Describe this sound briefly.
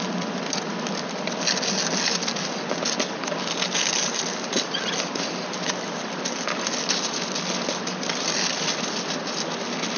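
Tissue paper rustling and crinkling in short irregular bursts as it is folded and cut with scissors.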